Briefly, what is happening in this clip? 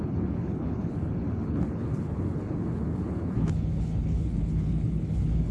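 Airliner cabin noise in flight: the steady low drone of the jet engines and airflow.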